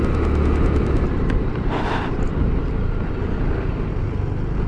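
Scooter engine running under way, with a heavy low rumble of wind on the microphone. A short hiss comes about two seconds in.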